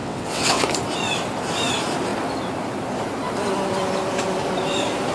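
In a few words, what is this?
bumble bee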